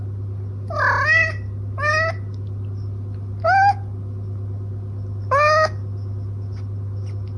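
Domestic cat meowing, five short meows a second or two apart, the second one longer with a wavering pitch.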